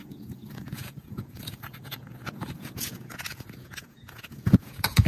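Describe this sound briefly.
Small plastic clicks and rustles as USB charging cables are handled and plugged into rechargeable LED pool lights and a power bank.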